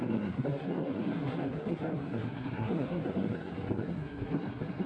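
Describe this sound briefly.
Passenger train running along the line, heard from an open window of the coach: a steady rumble of wheels on the rails.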